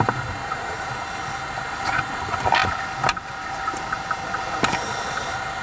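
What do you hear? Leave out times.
Scuba diver breathing through a regulator underwater.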